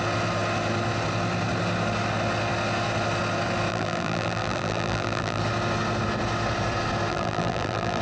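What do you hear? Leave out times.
Nuhn Lagoon Crawler agitation boat's 275 hp Cummins engine running steadily under load, driving its pump to stir a manure lagoon.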